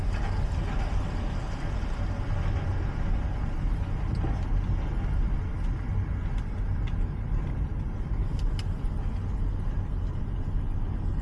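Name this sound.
vehicle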